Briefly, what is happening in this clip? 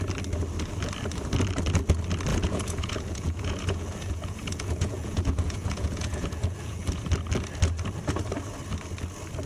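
Gravel bike on the move: steady tyre and road noise with frequent small rattles and clicks, over a low wind rumble on the microphone.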